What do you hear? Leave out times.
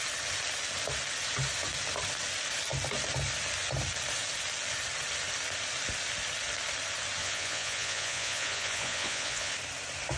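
Chopped spring onions sizzling in hot sesame oil in a non-stick pan, stirred with a wooden spatula that scrapes and knocks against the pan now and then, while they soften.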